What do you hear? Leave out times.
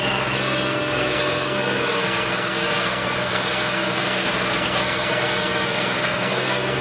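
Sheet-piling rig's engine running steadily.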